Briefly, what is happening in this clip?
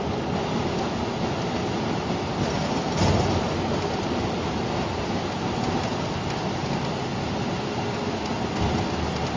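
Cabin ride noise of a 2012 Gillig Low Floor transit bus on the move: a steady drivetrain and road rumble.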